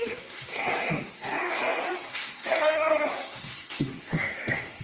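A puppy growling in play, several short growls with pauses between them, as it tugs on a plush toy.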